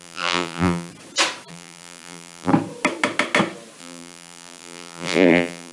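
Kitchen handling noises from filling a bread-maker pan on a wooden worktop: a few scrapes and a quick run of clicks and knocks from plastic and metal being handled, the loudest a single thump near the end.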